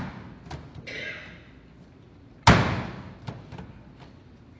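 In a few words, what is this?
dough slam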